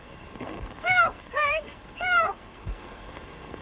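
A high-pitched human voice calling out three times in quick succession, each call rising and then falling in pitch.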